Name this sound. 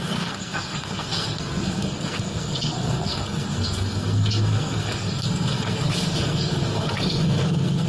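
vehicle engine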